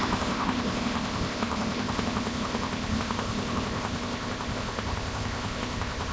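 Steady mechanical hum and hiss, like a running fan or machine, with a faint rapid ticking in it.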